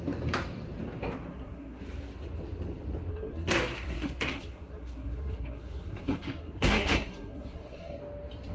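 Several sharp knocks and clicks of a train toilet compartment's door and its lock lever being handled, the loudest about seven seconds in, over the steady low rumble of a 500 Series Shinkansen running.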